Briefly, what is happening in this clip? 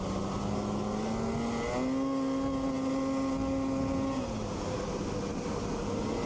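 Two-stroke twin-cylinder snowmobile engine cruising along a trail, its pitch rising and falling with the throttle.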